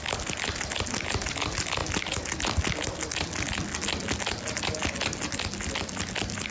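A wrapped Airheads taffy bar being smacked rapidly back and forth against a palm, several strokes a second, the plastic wrapper crinkling with each slap.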